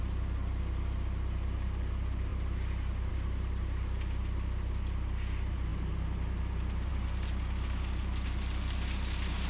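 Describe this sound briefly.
Scania R380 truck's diesel engine running steadily while the Schwarzmüller tipper body is raised hydraulically.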